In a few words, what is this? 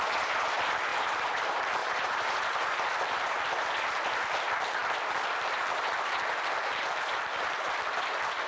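applause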